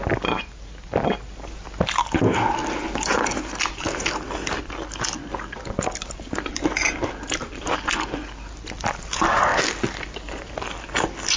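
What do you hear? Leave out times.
Close-miked mukbang eating: one person biting and chewing seafood, an irregular run of crisp crunches and clicks with soft mouth noises between them.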